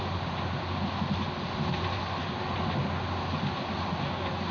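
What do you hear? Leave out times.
Passenger train running at speed, heard from aboard the coach: a loud, steady rumble of the wheels on the rails with a continuous low hum.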